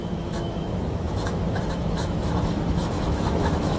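Pen writing on paper: a faint run of short scratching strokes as a line of working is written out.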